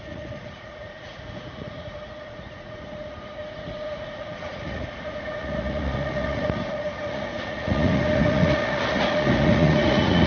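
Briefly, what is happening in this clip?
Electric locomotive hauling an intermodal container freight train past at close range.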